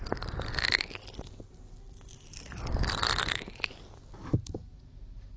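Hands rubbing and cupping over the silicone ears of a binaural ASMR microphone: close scratchy rustling, twice, with a hollow tone that sweeps down and back up as the hands move over the ears. A couple of sharp taps follow about four and a half seconds in.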